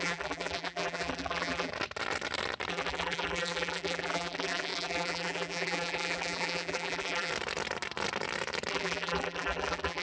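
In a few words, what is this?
firecracker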